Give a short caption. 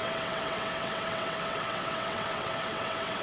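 Helicopter cabin noise during flight: the steady rush of the engine and rotor with a steady whine over it.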